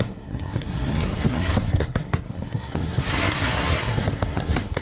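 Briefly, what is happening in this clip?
Aerial fireworks display: a rapid, unbroken string of bangs and booms from shells launching and bursting, several going off at once.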